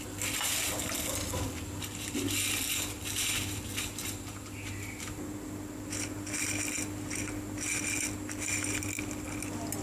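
Crushed dry instant noodles rustling and crackling against a ceramic plate as gloved hands press them around a mashed-potato finger, in irregular spurts.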